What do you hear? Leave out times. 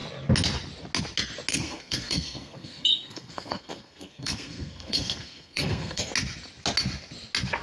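Hammer striking a steel chisel held against stone to split a rock slab.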